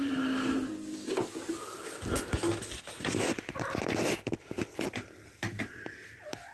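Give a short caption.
Scattered knocks, clicks and rustles from a handheld phone camera being carried and handled.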